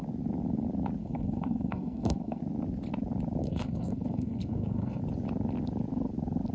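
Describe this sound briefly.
Kitten purring steadily at close range, with light scattered clicks from a kitten suckling on bare skin.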